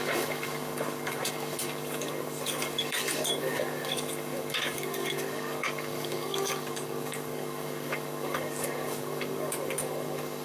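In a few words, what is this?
carburettor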